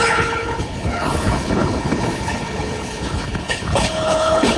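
A three-phase MEMU electric train running past on the next track, its wheels clicking over rail joints, with a few sharp knocks near the end. A steady horn tone sounds for about the first second, and a lower one sounds again near the end.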